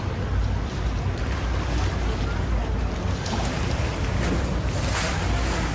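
Thames Clipper riverboat under way: a steady low engine rumble with water rushing past the hull and wind on the microphone.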